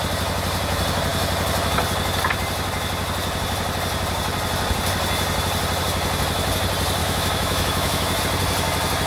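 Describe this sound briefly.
Sawmill band saw running steadily and ripping a rain tree slab lengthwise.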